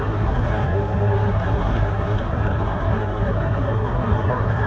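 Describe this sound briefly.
Motorcycle engine running at a steady speed while riding, over a constant low rush.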